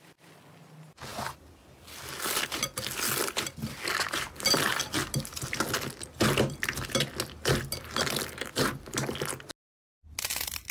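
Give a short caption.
Hands pressing and squeezing thick slime, a crisp crackling, crinkling sound with each press, repeated over and over.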